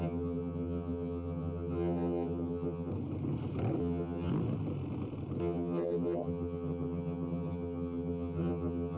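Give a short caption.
Several motorcycle engines running and revving on an old, dull-sounding film soundtrack.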